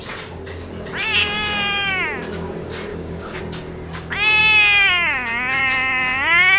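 Domestic tabby-and-white cat meowing twice: a short call falling in pitch about a second in, then a long drawn-out meow from about halfway that dips and rises again before breaking off sharply near the end.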